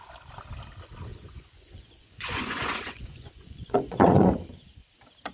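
Liquid poured from a glass jar through a strainer funnel into a sprayer tank, splashing in two short bursts, the second louder, followed by a single click.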